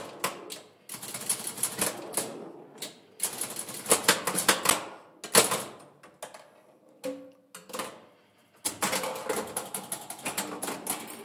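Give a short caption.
1965 Bally Six Sticks electromechanical pinball machine in play: rapid mechanical clicking and clattering in bursts as the ball scores.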